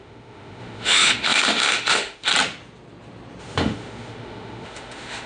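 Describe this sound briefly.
Cordless drill driving screws into hardwood pallet-wood boards to fasten casters on, in about a dozen separate runs.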